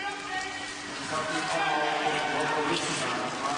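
A man's voice giving live race commentary, rising in level about a second in.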